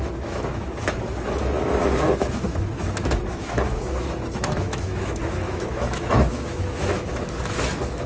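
Latex balloons rubbing and squeaking against one another as a cluster is pressed and twisted into place on a balloon column. There are scattered light knocks and clicks, the loudest about six seconds in.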